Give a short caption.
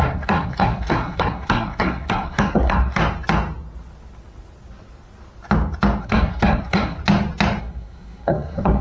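Plastic-faced mallet tapping the crankcase of a Simson Schwalbe moped engine to work the stuck case halves apart.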